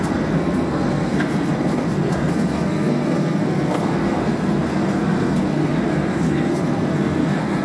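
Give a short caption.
Airbus A320 cabin noise while taxiing: the jet engines at low thrust and the airframe make a steady, unchanging low drone heard through the fuselage.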